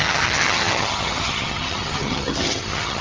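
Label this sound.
wind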